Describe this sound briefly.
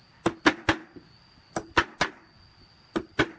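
Hammer and steel bar knocking on an old wooden cable-reel disc, many short sharp strikes with some scraping as boards and nails are pried loose.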